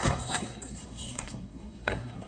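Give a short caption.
A handful of light clicks and knocks from hands handling the metal cylinder and parts of a partly stripped Husqvarna 372 XP chainsaw engine.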